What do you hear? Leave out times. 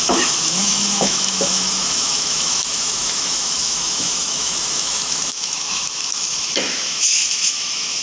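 Sliced onions sizzling in oil in a nonstick frying pan, stirred with a wooden spoon that scrapes and knocks against the pan. The sizzle is a steady hiss.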